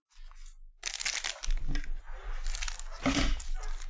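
Foil wrapper of a Panini Revolution basketball card pack crinkling and tearing as it is handled and opened by hand, starting about a second in, with the loudest rip a little past three seconds.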